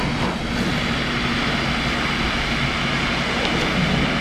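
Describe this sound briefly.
Steam cleaner running with a steady hum and hiss of steam venting from its glider tool on the carpet.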